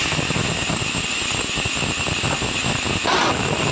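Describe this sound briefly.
Horizontal band sawmill running, with a steady high-pitched squeal from the saw.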